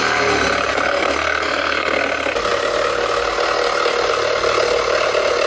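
Cordless jigsaw running continuously as it cuts through a chipboard table top, the blade chattering in the board. The low part of the sound shifts about a third of the way in.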